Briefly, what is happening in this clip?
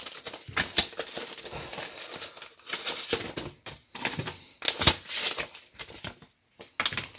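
Clear plastic bag crinkling and rustling as it is handled to unwrap a pocket watch.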